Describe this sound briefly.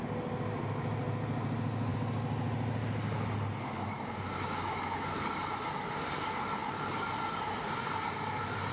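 Two HST (InterCity 125) trains with MTU-engined Class 43 diesel power cars passing one after the other. There is a steady engine drone with a high whine over it and wheels clattering on the rails.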